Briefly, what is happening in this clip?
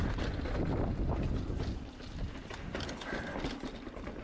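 Wind rumbling on the camera microphone while a mountain bike rides rocky singletrack, with tyres crunching over rock and the bike rattling in quick, uneven clicks.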